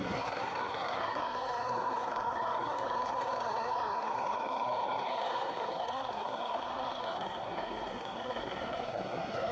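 Simulated diesel truck engine sound from an RC model truck's sound module, running steadily and then dropping in pitch from about five and a half seconds in.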